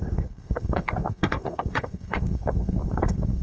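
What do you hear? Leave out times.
Hands handling an open desktop computer's metal case and motherboard.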